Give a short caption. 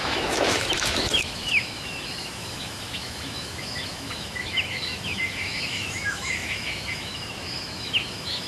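Natural bush ambience: many birds calling in short, quick chirps over a steady high-pitched insect drone.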